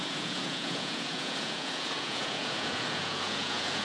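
Hornby Dublo A4 Pacific model locomotive, with its horseshoe-magnet motor, running with tinplate coaches on tinplate three-rail track: a steady rushing noise of metal wheels on the rails and the motor.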